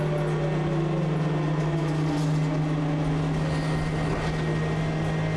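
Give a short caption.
Trolleybus heard from inside the passenger cabin: a steady low electrical hum.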